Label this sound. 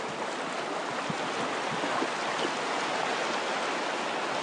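ocean waves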